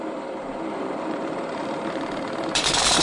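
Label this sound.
lathe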